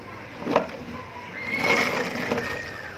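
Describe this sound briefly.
A plastic toy tractor and trailer being handled.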